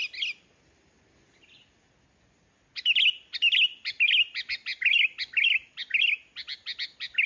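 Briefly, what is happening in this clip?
Sooty-headed bulbul (kutilang) singing.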